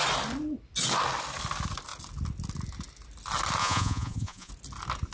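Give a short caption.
Mixed pigeon grain being stirred and scooped in a plastic tub as oil and supplement powder are worked into the seeds.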